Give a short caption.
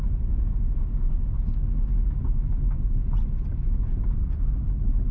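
Steady low rumble of a car's engine and tyres on the road, heard from inside the cabin while driving slowly, with a few faint high-pitched tones now and then.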